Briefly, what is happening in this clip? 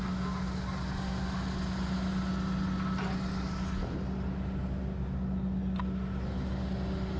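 An engine running steadily.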